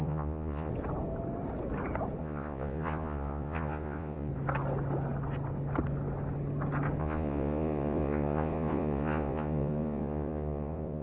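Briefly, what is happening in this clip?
Seawater splashing and lapping against the nose of a surfboard as it is paddled, with wind on the microphone.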